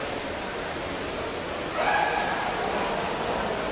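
Steady hiss of water heard through an underwater microphone in a pool during play, with a brief pitched sound about two seconds in that lasts about a second.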